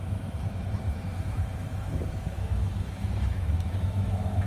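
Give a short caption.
Skid steer engine running steadily under load as the machine drives and lifts with its forks, a low continuous hum.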